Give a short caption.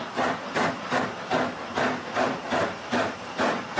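Hunslet 'Austerity' 0-6-0 saddle tank steam locomotive working hard up a bank with a loaded train, its exhaust barking in a regular rhythm of sharp beats.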